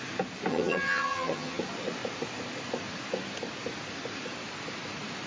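A calico cat meows once, briefly, about half a second in, over a steady background hiss.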